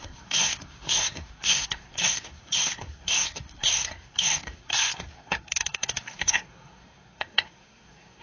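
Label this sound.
ratchet wrench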